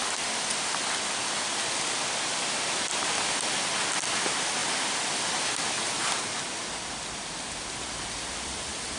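Steady outdoor hiss with a few faint clicks scattered through the middle.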